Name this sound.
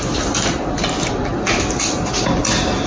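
clicks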